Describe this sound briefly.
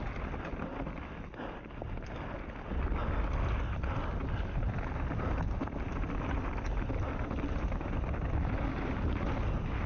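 Mountain bike descending a rough dirt and rock trail at speed: wind buffeting the rider-mounted microphone, tyres rolling over dirt, leaves and stones, and frequent small clicks and knocks as the bike rattles over the bumps.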